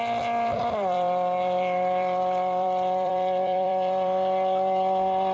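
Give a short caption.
Fiat Seicento slalom car's engine running hard at high revs.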